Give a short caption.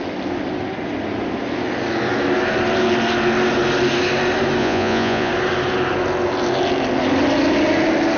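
A pack of Sportsman-class stock cars racing around a short oval track, several engines running at once at racing speed. The sound swells louder each time the field comes past and eases off between passes.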